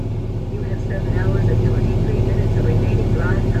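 Paccar MX-13 diesel engine of a semi-truck running steadily, a low even hum heard from inside the cab.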